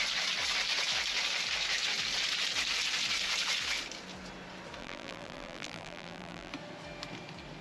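Ice rattling hard in a plastic cocktail shaker as it is shaken, stopping abruptly about three and a half seconds in. After that comes the steady low hum of the camper's air conditioner, with a few small clicks.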